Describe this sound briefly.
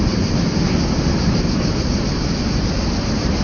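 Intermodal container freight train rolling past, its wagons rumbling and clattering over the rail joints.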